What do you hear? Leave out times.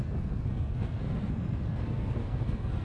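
Wind buffeting the microphone of a car-mounted camera on a moving car: a steady, loud low rumble that does not change.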